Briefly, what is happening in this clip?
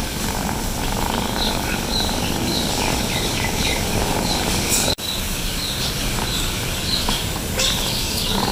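A cat purring steadily, with small birds chirping faintly in the background.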